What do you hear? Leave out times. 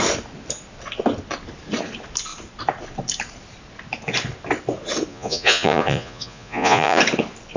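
Noodles being slurped and chewed close to the microphone: irregular short slurps, smacks and clicks.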